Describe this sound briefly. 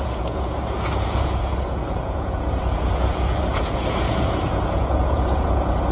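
A fishing boat's engine runs steadily with a low rumble under the wash of choppy sea.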